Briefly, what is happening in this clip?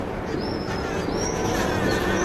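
Bumblebees buzzing as they forage in a poppy flower: a low wing hum that comes and goes and wavers as they move about.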